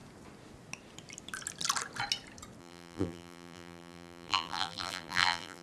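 Drink poured from a glass bottle into a small drinking glass, in two short spells of glugging and splashing, with a single knock about halfway between them.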